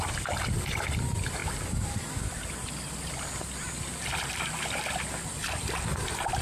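Shallow muddy water sloshing and splashing in irregular bursts as legs wade and hands grope through it.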